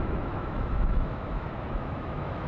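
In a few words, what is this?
jet engine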